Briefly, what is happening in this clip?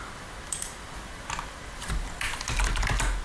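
Computer keyboard and mouse clicks while code is copied and pasted: a few scattered presses.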